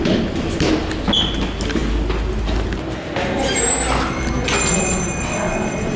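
Footsteps in a stairwell, about two a second at first, with clothing brushing the microphone. A short high beep comes about a second in, and thin steady high tones set in about four and a half seconds in.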